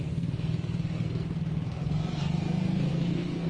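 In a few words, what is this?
engine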